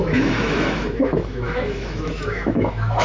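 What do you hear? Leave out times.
A person gulping carbonated water from a can: irregular swallows and small throat noises.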